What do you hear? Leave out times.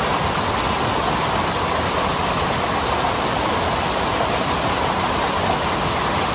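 Steady rush of a shallow creek and small waterfall running over rocks.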